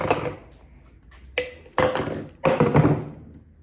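Plastic baby bottles knocked and set down on a stone countertop as a capuchin monkey handles them: a few separate sharp knocks and clatters, the loudest about two seconds in and again near three seconds.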